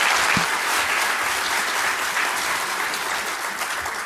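Audience applauding, the clapping slowly tapering off near the end.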